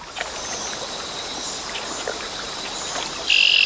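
Chorus of insects and frogs: a rapid, regular high pulsing runs steadily, and a short, loud buzzing call cuts in for about half a second near the end.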